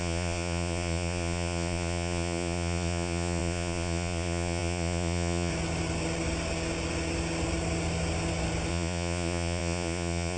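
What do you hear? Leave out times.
Cessna 152's four-cylinder Lycoming O-235 engine and propeller running steadily at takeoff power through lift-off and climb-out, heard inside the cabin as an even drone.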